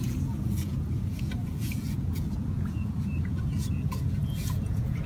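Water pouring out of a bamboo pipe into a shallow pool, a steady low rush, with scattered small ticks and a few short high chirps over it.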